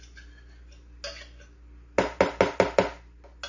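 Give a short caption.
A metal fork scraping and clinking inside an open tuna can as the tuna is dug out into a glass mixing bowl of macaroni.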